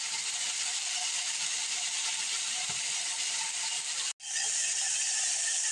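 Steady faint hiss and light crackle from a pan heating on a gas stove, cut off abruptly for a moment about four seconds in.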